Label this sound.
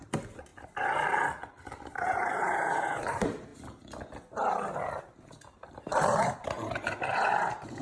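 dog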